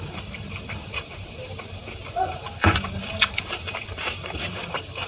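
Close eating sounds of a meal eaten by hand: fingers mixing rice and dal on a plate, with small wet clicks of chewing. One sharp, loud click about two and a half seconds in.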